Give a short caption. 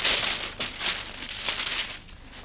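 Gift wrapping paper rustling and crinkling as a present is unwrapped.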